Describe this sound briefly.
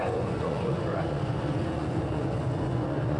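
Several motorcycle-engined dwarf race cars running laps together on a dirt oval. Their engines drone in overlapping pitches that rise and fall as the cars go round.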